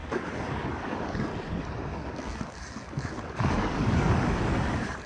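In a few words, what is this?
surf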